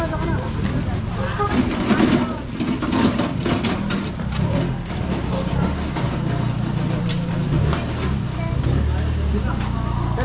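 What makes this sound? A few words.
motorcycle engine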